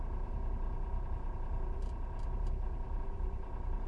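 Volvo VNL 780 semi-truck's diesel engine running steadily at a standstill, a low even rumble heard inside the cab.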